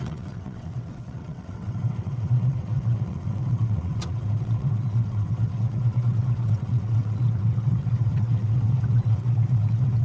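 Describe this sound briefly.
Outboard motor on a small aluminium boat running steadily at low speed.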